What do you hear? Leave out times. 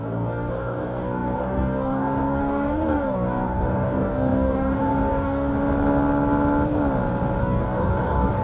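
Yamaha MT-125's single-cylinder four-stroke engine accelerating hard, its note climbing through the gears.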